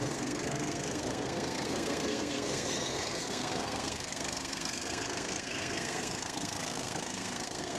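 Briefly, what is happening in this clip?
Racing karts' small engines running at high revs as they lap the circuit, their pitch rising and falling through the corners.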